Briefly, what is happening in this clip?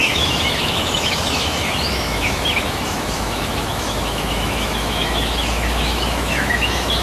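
A chorus of tropical forest birds chirping and singing in many short, overlapping calls over a steady background hiss.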